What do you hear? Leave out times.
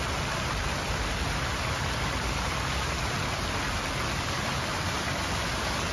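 Fountain water splashing steadily: jets falling back into a pool and many thin streams pouring over the rim into a channel below.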